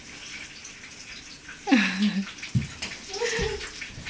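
Short wordless voice sounds over a steady hiss: one falling from high to low about two seconds in, and a brief higher one a little later, with two soft thumps between and after them.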